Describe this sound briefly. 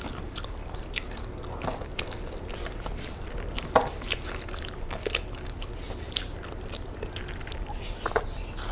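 A person eating rice and curry close to the microphone: irregular wet chewing, smacking and small crunches.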